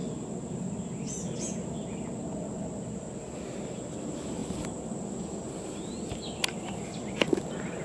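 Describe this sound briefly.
Woodland ambience: a steady high insect trill with scattered faint bird chirps.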